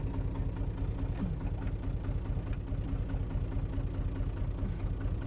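Diesel engine of a U445 4x4 DT tractor idling steadily, a four-cylinder diesel.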